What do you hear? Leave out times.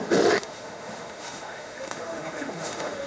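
Roosters crowing and clucking among a murmur of voices.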